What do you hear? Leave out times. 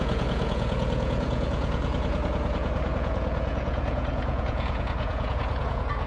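John Deere 730 Diesel's two-cylinder diesel engine running steadily under load as it pulls a culti-mulcher.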